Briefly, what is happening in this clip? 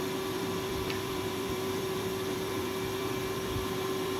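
Small electric Tullu water pump running with a steady hum, lifting the supply water.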